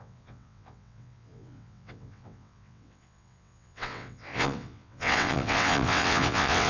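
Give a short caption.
Power wrench tightening the bolt on a pickup's fuel pump mounting bracket: a few faint clicks.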